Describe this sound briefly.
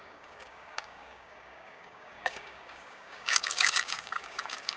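Freshly activated blue glitter slime being stirred in a clear plastic cup, giving sticky crackling clicks in spells.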